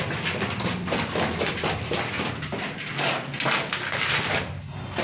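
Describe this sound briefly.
An indistinct, muffled voice in places, under near-constant clicking and rustling from close handling.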